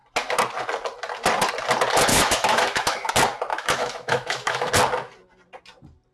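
Plastic and cardboard toy packaging crinkling and rustling with many sharp clicks and taps as an action figure is worked out of its box, dying down to a few faint ticks after about five seconds.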